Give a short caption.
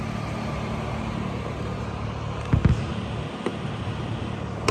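Lamborghini Urus twin-turbo 4.0-litre V8 idling steadily.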